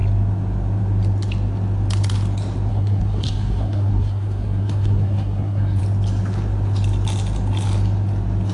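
Close eating sounds: a fried puri being torn by hand and bitten, with scattered short crackles and wet chewing. A loud steady low hum runs underneath.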